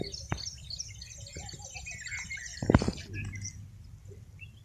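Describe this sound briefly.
Birds chirping, faint.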